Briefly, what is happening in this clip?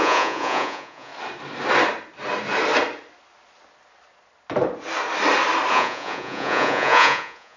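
Hand plane taking shavings off the edge of a wooden board clamped in a vise, squaring the freshly ripped edge.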